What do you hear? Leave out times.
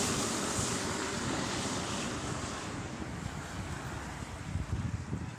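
Wind buffeting the microphone.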